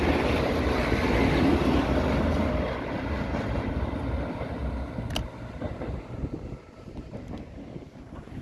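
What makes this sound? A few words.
train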